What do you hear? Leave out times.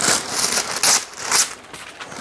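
Parchment baking paper crinkling and rustling as it is handled and spread out.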